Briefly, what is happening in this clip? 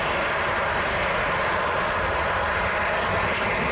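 Gulfstream G650ER business jet's twin Rolls-Royce BR725 turbofans on the takeoff run.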